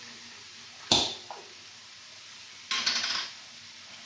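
A jar of cooking sauce being opened: a sharp click about a second in, then a short rasping rattle of the lid being twisted off near three seconds in.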